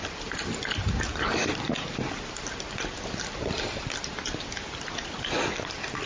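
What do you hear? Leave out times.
Shiba Inu eating soft chunks of simmered persimmon and pork from a stainless steel bowl: wet chewing, licking and lip-smacking, heard as an irregular patter of small clicks.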